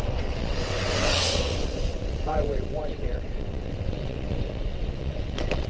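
Wind rushing over the microphone of a bicycle-mounted camera while riding, a steady low rumble, with a brief swell of brighter hiss about a second in and a few muttered words near the middle.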